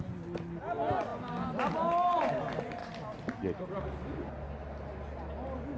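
Men's voices shouting out on a football pitch, the loudest a single drawn-out call about one and a half seconds in. A sharp knock sounds just after the start.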